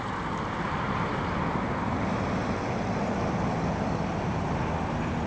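Steady road traffic noise from vehicles passing.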